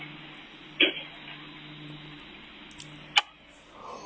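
A few short knocks and clicks over a steady low room hum, ending in one sharp click as a wall light switch is flipped off.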